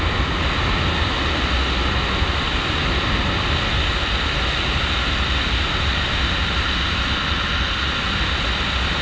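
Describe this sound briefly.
Loud, steady rush of wind over a wingsuit pilot's on-body camera microphone in full flight.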